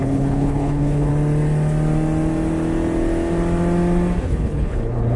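BMW M44 1.9-litre four-cylinder engine swapped into a Lada 2104, pulling hard under load with its revs climbing steadily for about four seconds, then dropping sharply and carrying on at a lower, steady pitch.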